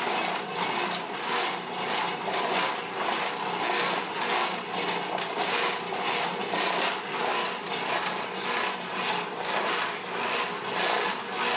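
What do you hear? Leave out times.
Foley Belsaw SF1000 automatic saw sharpener running.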